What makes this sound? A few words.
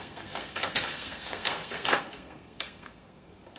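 cardboard box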